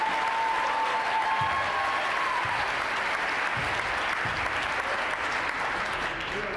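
A crowd applauding in a gym, with voices calling out over it and a basketball bouncing on the floor a few times. The sound cuts off suddenly near the end.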